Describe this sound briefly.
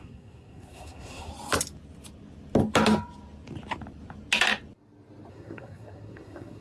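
Close-up handling sounds of computer parts and their packaging: sharp clicks and knocks as box lids and parts are set down and opened, with short sliding rustles.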